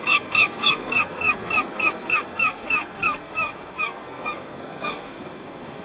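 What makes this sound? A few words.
gull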